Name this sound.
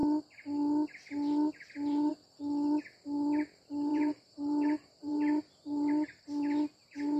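quail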